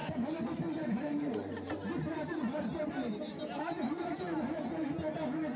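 Many voices talking at once: the steady chatter of a gathered crowd.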